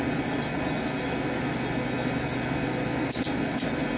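Steady low background hum of room tone, with a few faint short ticks about two and a half to four seconds in.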